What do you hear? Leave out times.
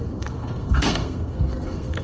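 Newborn French bulldog puppies sucking and mouthing at gloved fingers: soft wet smacking clicks throughout.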